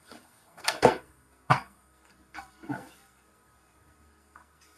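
Fabric scraps being handled and sorted on a worktable: a handful of short rustles and knocks at uneven intervals, the loudest two close together near the end.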